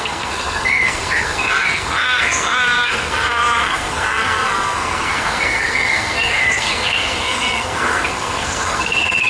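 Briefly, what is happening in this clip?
Wild birds calling in the bush: scattered chirps, whistles and short trills.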